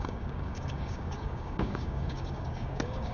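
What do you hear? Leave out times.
Tennis ball being hit and bouncing during a doubles rally on a hard court.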